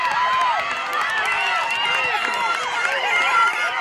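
Crowd of spectators shouting and cheering runners on, many voices overlapping at once.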